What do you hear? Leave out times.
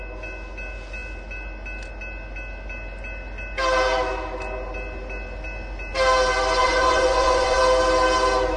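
Horn of an approaching BNSF SD70MAC locomotive sounding a loud multi-note chord in six blasts.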